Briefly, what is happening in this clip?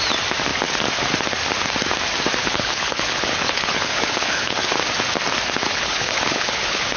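Steady rain falling on tree leaves, with many separate drops striking close by, and a few faint short chirps now and then.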